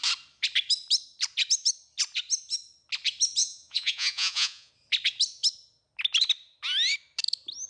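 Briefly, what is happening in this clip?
Long-tailed shrike (cendet) singing in full, agitated voice: quick strings of sharp, downward-sweeping whistled notes broken by harsher, scratchy chattering phrases, in rapid bursts with short pauses between them.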